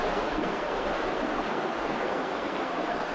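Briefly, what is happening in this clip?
Shallow, rocky trout river running steadily over stones and riffles.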